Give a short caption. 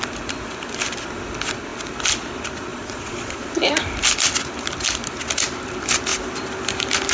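KungFu dot 3x3 plastic puzzle cube being turned by hand.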